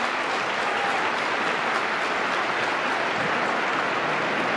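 Large stadium crowd clapping steadily: dense, even applause from the stands.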